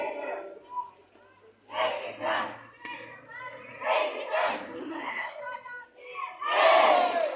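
A marching crowd of schoolchildren shouting slogans together in loud, repeated bursts about every two seconds, the loudest near the end.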